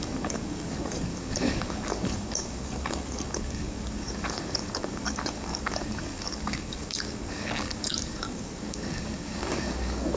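A person chewing breaded chicken nuggets close to the microphone: soft crunching and small wet mouth clicks throughout, with a few sharper clicks along the way.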